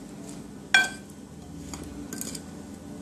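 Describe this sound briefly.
A spoon stirring raw prawns coated in curry powder and seasoning around a glass bowl, with irregular clinks and taps of the spoon against the glass.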